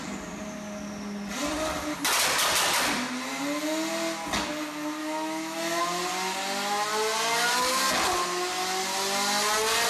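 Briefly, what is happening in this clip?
McLaren 675LT's twin-turbo V8, breathing through a Secret Weapon exhaust, revving under load on a dynamometer. The pitch climbs in several steps with short drops between them.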